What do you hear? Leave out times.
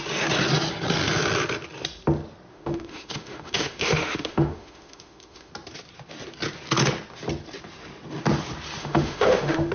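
A cardboard shipping box being opened and unpacked by hand: bursts of cardboard and packaging rustling and scraping.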